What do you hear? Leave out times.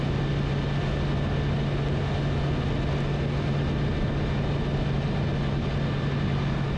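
Motorcycle engine running at a steady cruising speed under loud wind noise on the microphone.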